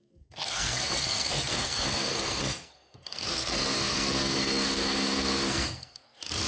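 Bosch GBH 180-LI cordless rotary hammer run three times in hammer-drill mode with its bit pressed on a steel spanner, each run lasting a couple of seconds and stopping abruptly. The hammer blow is weak though not absent, the fault that the repair traces to a worn compression ring.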